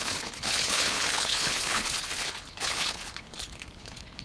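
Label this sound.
plastic bag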